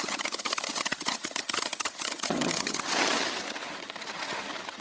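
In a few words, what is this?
firework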